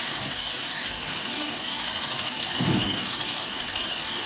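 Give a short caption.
Batliboi milling machine running.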